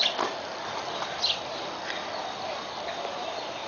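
A single sharp knock about half a second in, then a quiet outdoor background with a few faint, short high chirps.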